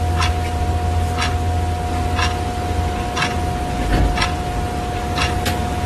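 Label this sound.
wall clock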